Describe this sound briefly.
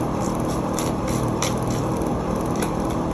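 Knife and fish handling on a cutting board: scattered small scrapes and clicks while salmon pieces are trimmed.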